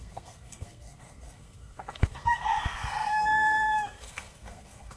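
A rooster crowing once: a rough opening about two and a half seconds in, then a long held note that cuts off suddenly about a second and a half later. A couple of sharp knocks come just before the crow.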